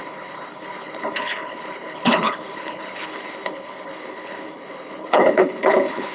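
Handling noises in a small boat as a just-caught ruffe is swung in on the line and unhooked: a few scattered knocks and rustles, with a loud quick cluster of them near the end, over a faint steady hum.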